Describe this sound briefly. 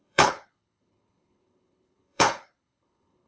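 BB gun shots, thirteen in all.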